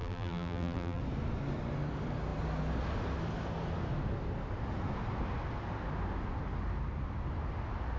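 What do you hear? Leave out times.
Road traffic on a city street: a steady rumble of engines and tyres, with vehicles swelling past and fading now and then.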